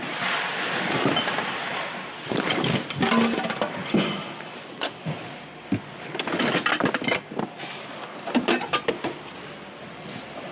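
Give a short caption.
Rummaging through a bin of mixed household goods: plastic, glass and ceramic items clatter and knock together at no steady rhythm, with rustling as things are pushed aside.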